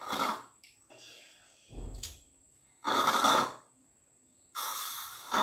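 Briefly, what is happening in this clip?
Slurping and sucking through drinking straws while sipping kiwi juice from glasses, with breathy puffs between sips.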